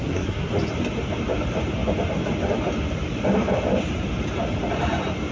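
Steady rumble of a moving bus's engine and road noise, heard from inside the cabin, with a few louder swells.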